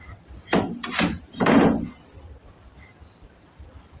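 Three loud knocks about half a second apart, the third the loudest.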